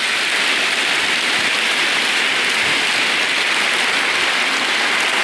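Large audience applauding steadily in a hall. The clapping swells up right at the start, then holds at an even level.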